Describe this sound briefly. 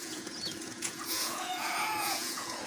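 Hand-milking a cow into a steel pail.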